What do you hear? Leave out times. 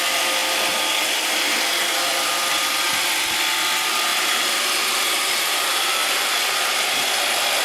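iRobot Roomba 560 robot vacuum running on a tile floor: the steady whir of its vacuum motor and spinning brushes, with a constant high whine.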